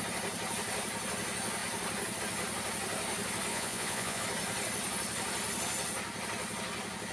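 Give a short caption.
Sawmill band saw running steadily over the drone of its diesel drive engine, the blade ripping through timber being fed by hand.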